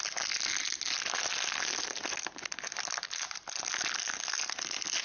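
Thin clear plastic packaging bag crinkling and crackling as fingers pull it open, with a couple of brief lulls near the middle.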